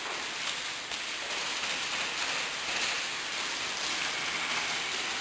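Airsoft gunfire in an indoor arena: a steady, dense patter of rapid shots and BBs striking the plywood barriers, with no clear rhythm.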